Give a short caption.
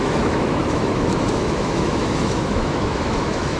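Wind buffeting the microphone over steady surf washing up the beach, with a few short hissy rustles now and then.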